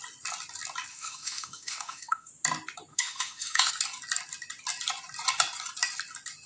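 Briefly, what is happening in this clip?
Metal spoon clinking and scraping against a ceramic bowl while beating egg with milk, in quick, irregular strokes.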